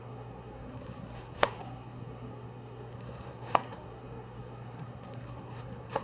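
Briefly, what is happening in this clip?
Chef's knife slicing through Savoy cabbage onto a cutting board.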